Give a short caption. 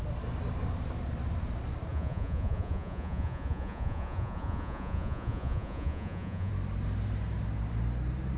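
Street traffic: motor vehicles passing, their engine notes rising and falling.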